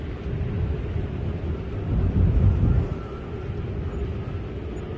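Sandstorm wind blowing hard across a phone's microphone: a low, noisy rumble that gusts louder a couple of seconds in.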